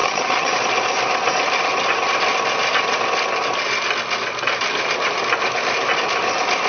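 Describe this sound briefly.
Metal lathe running steadily, turning a cast brass piston, with a constant machine whine.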